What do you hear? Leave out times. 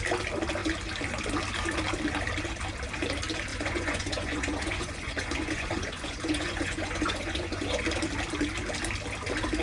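Steady running, splashing water in a koi tub, as from water pouring in at the surface, going on without a break.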